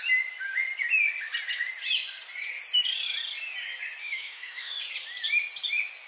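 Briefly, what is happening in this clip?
Many small birds chirping and twittering continuously, a busy chorus of short, quick calls, over a faint steady high hiss.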